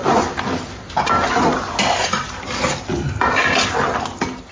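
A metal spoon stirring thick chicken curry in a large aluminium pot, scraping through the paste and striking the pot with several sharp clinks.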